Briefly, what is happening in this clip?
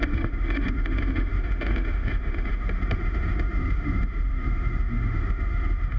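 Cessna 182T's six-cylinder Lycoming IO-540 engine and propeller running at low power, heard from inside the cockpit as the plane rolls out after landing.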